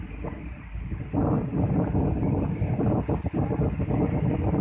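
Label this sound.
wind noise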